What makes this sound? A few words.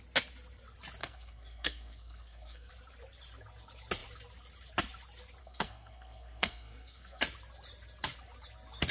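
tool strikes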